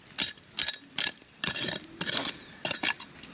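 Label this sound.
digging tool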